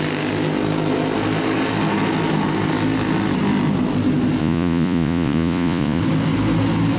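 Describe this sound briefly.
Small single-cylinder clone engines of dirt-oval racing karts running at speed, a steady engine drone whose pitch rises and falls slightly as the karts go round the track.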